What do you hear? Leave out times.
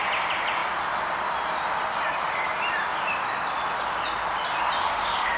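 Several songbirds singing at once in spring woodland, a steady chorus of short chirps, warbles and trills, over a constant hiss.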